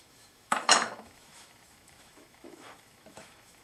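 Two quick knocks of a wooden spatula against a ceramic mixing bowl about a second in, followed by faint soft sounds of dough being worked in the bowl.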